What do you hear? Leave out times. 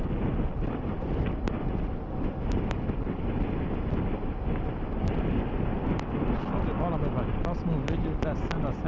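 Steady wind rush buffeting the microphone of a Kawasaki Versys 650 parallel-twin motorcycle cruising at highway speed, with engine and tyre noise underneath and scattered small clicks.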